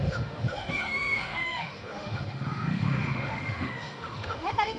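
Chickens calling in a village yard: overlapping clucks and short calls, with a rooster crowing.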